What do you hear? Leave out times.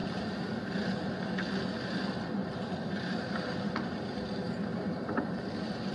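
Steady low hum and hiss of a large hall's room tone while a gathering kneels in a moment of silence.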